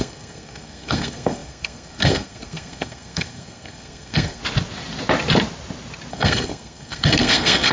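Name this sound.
slime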